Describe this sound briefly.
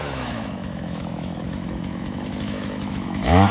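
Gas chainsaw cutting wood near the ground.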